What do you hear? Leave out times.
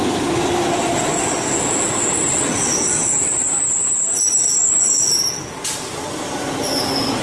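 Electric multiple unit (EMU) local train passing close at speed: a loud, steady rumble of steel wheels running on the rails.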